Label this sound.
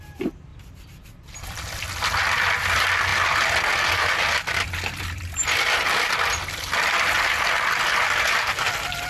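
running water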